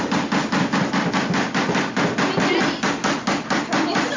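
A rapid, steady series of sharp knocks or clicks, about six a second, over a murmur of crowd voices.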